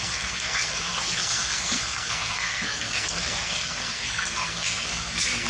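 Steady rain falling on forest foliage, a continuous hiss dotted with small drop ticks and a couple of louder drips near the end.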